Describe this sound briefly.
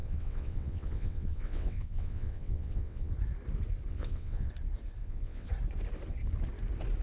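Mountain bike riding fast down a dirt singletrack: wind buffeting the handlebar-mounted camera's microphone over the low rumble of the tyres on dirt, with scattered sharp clicks and rattles from the bike.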